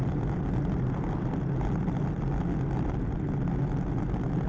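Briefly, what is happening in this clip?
Steady, loud wind rush over the microphone of a camera on a road bike riding at about 40 km/h, with rolling road noise underneath.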